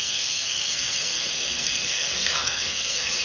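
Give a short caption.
Bathroom faucet running a steady stream of cool water onto a towel lining the sink basin, giving an even hiss.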